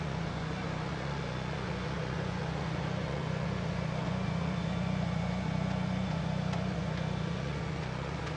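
An engine running at a steady idle: a constant low hum with no change in speed.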